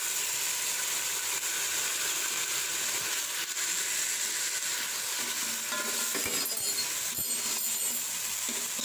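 Sliced onions and whole spices sizzling and bubbling in hot oil in a metal pot, just after a splash of water was added to keep the onions from burning. A metal slotted spoon stirs through it, knocking against the pot a few times about two-thirds of the way through.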